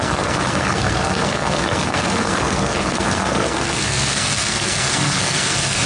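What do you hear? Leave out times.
Chicken pieces in masala gravy bubbling in a nonstick kadai over medium heat as the liquid boils down to dry.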